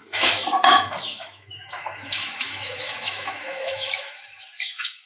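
A metal utensil clinks once against cookware about a second in. It is followed by a few seconds of wet, splashy noise that cuts off just before the end.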